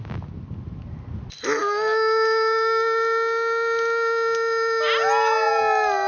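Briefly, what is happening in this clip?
Wolf-like howling by several voices.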